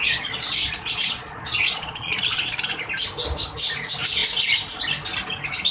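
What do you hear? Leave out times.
Several exhibition budgerigars chattering and warbling continuously, a dense run of quick chirps and short squawks.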